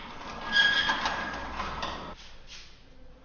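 Metal barred grille door being pushed open: a long scraping squeal of metal, lasting about two and a half seconds and stopping abruptly.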